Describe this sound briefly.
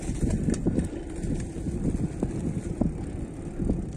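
Mountain bike rolling down a rough dirt trail: steady tyre noise with frequent rattling knocks as the bike goes over bumps.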